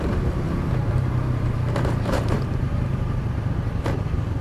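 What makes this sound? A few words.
motorcycle engine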